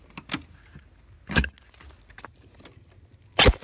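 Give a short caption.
Spiny bamboo cracking and snapping by hand as tangled canes and twigs are cleared around a bamboo shoot. There are four sharp cracks.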